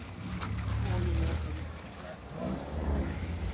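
Steady low rumble of traffic on a wet street, with faint voices about half a second in and again near the end.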